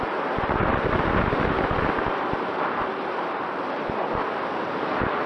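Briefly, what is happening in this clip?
Rushing wind on the onboard camera microphone of a flying Mini Talon RC plane.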